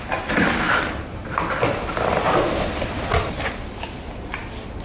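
Flat-pack furniture cardboard box being opened by hand: irregular rustling and scraping of cardboard, with a couple of light knocks.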